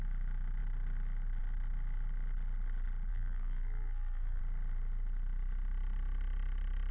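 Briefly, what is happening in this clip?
2014 Ski-Doo MXZ 600 snowmobile engine running steadily while riding at low speed.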